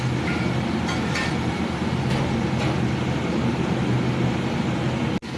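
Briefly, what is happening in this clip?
Metal spatula scraping and clacking against a large flat iron pav bhaji tawa as chopped tomatoes and capsicum are stirred and fried in a steady sizzle.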